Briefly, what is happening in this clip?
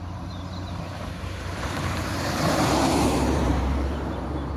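A road vehicle passes over the level crossing.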